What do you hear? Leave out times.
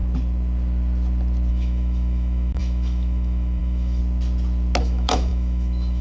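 Steady low electrical hum with a few faint clicks scattered through it.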